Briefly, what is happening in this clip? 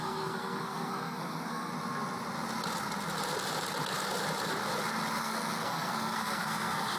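Tracked excavator's diesel engine running steadily under load as its bucket tears into a wood-frame house. Sharp cracks and crashes of breaking, falling timber come now and then.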